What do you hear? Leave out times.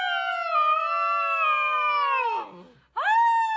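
Husky-type puppy howling: two long howls.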